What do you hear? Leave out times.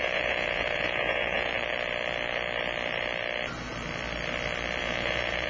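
Powerline interference heard through a Kenwood transceiver's speaker on 50.100 MHz AM: a steady, harsh buzz. The uploader suspects it comes from a damaged lightning arrester on a power pole.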